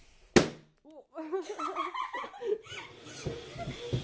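A confetti balloon being pricked and bursting: one sharp, loud pop about half a second in.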